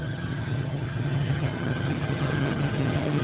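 A low, steady engine-like rumble that swells briefly about a second in and then settles back.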